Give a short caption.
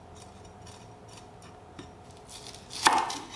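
Chef's knife chopping on a bamboo cutting board.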